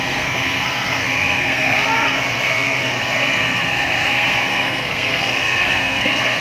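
Corded electric pet hair clipper running with a steady buzz while trimming a shih tzu's leg fur.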